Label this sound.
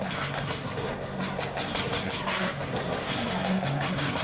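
grist mill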